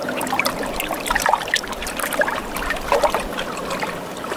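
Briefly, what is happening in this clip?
Water trickling and splashing lightly, with many small irregular splashes.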